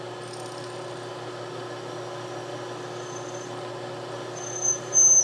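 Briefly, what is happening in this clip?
Small milling machine spindle running steadily while a small drill bit bores into a brass plate.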